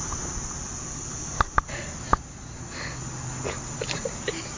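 Insects buzzing outdoors, a steady high-pitched drone, with three sharp clicks around two seconds in.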